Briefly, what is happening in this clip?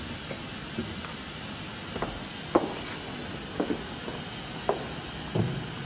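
Steady hiss of compressed starting air on a 1905 diesel engine as it is being started, with a few scattered sharp metallic clicks.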